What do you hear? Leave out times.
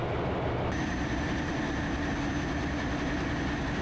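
Large marine diesel engines running in a ferry's engine room: a loud, steady, dense machinery drone.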